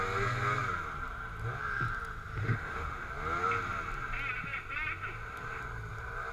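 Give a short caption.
Snowmobile engines running through deep snow.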